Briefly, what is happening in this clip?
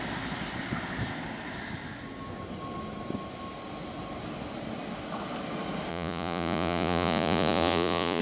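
NS double-deck Intercity electric trains passing along the platform.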